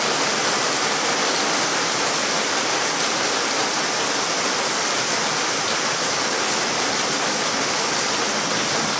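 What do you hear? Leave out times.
Steady rain falling on wet pavement: an even hiss with faint scattered ticks of drops.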